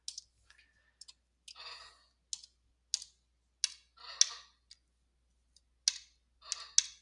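Scattered sharp clicks of a computer pointing device, about a dozen, with a few soft breaths between them.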